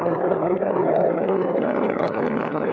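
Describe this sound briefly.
Jet engines of a four-ship formation of twin-engine fighter jets passing overhead.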